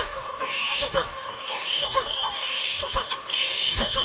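Experimental vocal performance: a voice makes a string of short owl-like hoots that fall in pitch, about two a second, each with a light click, over a breathy hiss.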